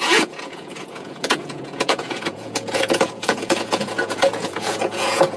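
Cardboard shipping box being opened and rummaged by hand: rustling and crinkling of the cardboard and its packing, with scattered sharp clicks and taps and one sharper knock about four seconds in.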